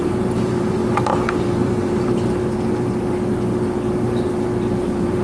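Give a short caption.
Steady background hum holding one constant tone.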